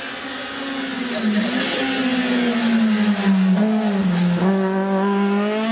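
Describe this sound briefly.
Rally car engines at full throttle passing one after another, the engine note climbing and dropping with gear changes and lifts. The sound changes abruptly at each new car.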